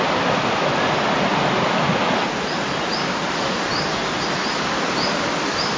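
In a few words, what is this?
stream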